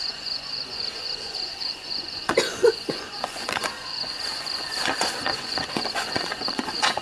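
Camping gear being packed into a plastic storage crate: a few scattered knocks and clacks of plastic food containers being handled, with a sharp loud click near the end, over a steady high insect trill.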